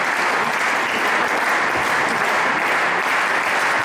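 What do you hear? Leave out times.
Audience applauding steadily.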